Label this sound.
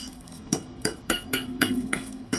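fork and bowl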